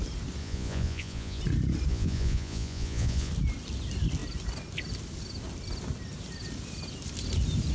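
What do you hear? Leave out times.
A bison herd heard outdoors: occasional low grunts over a rumble of wind.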